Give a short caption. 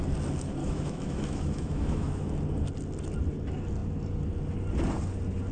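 Engine and road rumble heard from inside a moving passenger bus, the engine note shifting lower and higher a few times as the bus changes speed.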